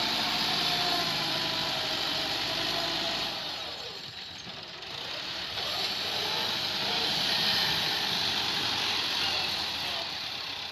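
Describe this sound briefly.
Massey Ferguson tractor diesel engines running under load as they push soil with a front blade.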